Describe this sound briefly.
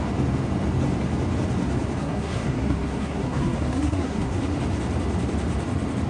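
Black pencil shading on paper: faint strokes over a steady low background hum.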